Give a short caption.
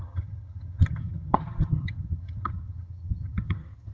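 Tennis rally on a hard court.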